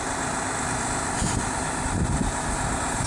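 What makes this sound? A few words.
fire engine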